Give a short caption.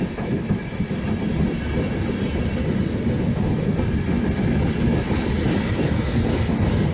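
Intercity Notte night train's couchette and sleeper coaches rolling past at speed: a steady rumble of wheels on rail.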